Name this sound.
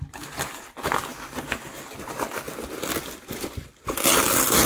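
fabric bag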